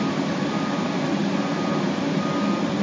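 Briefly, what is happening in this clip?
Vehicle backup alarm beeping steadily and evenly over the running diesel engines of a street sweeper and a garbage truck, as the sweeper's raised hopper tips its load into the truck.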